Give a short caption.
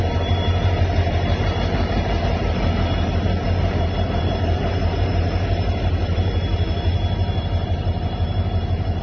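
WDG4 diesel-electric locomotive's 16-cylinder two-stroke EMD engine running at close range: a steady, heavy low throb with a fast, even pulse.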